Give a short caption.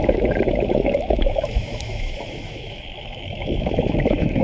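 Scuba diver's exhaled bubbles gurgling from the regulator, heard underwater.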